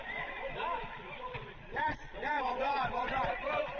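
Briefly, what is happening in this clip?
Players' voices shouting and calling across the pitch during play.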